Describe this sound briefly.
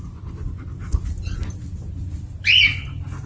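A dog giving four short, high-pitched yelps.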